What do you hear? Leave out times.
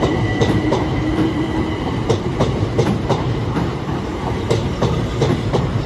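A pair of Class 376 Electrostar electric multiple units departing.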